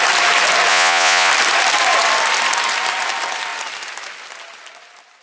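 Live audience applauding, fading out steadily to silence about five seconds in.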